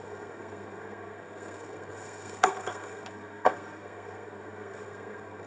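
Cake-donut batter sizzling steadily in the hot wells of an electric mini donut maker, with two sharp clinks of the metal ladle about a second apart near the middle.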